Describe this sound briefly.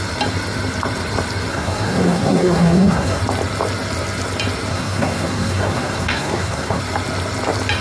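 Whole chicken boiling in a pot of water: a steady bubbling hiss, with a few light clicks of tongs against the pot.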